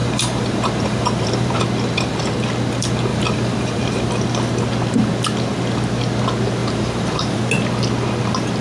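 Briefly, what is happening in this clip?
A person chewing food with the mouth close to the microphone, with scattered sharp little clicks and smacks over a steady low hum.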